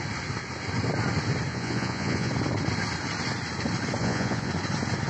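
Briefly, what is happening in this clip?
Indian Railways BCNA covered freight wagons rolling past on steel rails: a steady rumble and rattle of wheels and wagon bodies.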